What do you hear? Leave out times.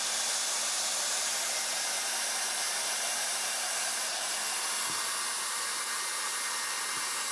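Electric hot air gun running steadily, its fan blowing a stream of hot air while a hot-glue stick is melted into a mesh patch on a cracked plastic tank.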